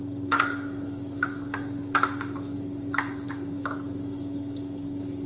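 Fingers mixing grated cheese and chilli flakes in a small ceramic bowl: about five light clicks and clinks against the bowl, each with a short ring, over a steady low hum.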